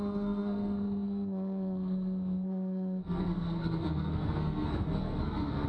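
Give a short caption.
Rally car engine running hard at steady high revs, heard from inside the cabin.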